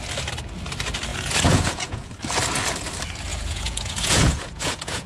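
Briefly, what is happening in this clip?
Cases of plastic-wrapped bottled water being set down in a car's cargo area.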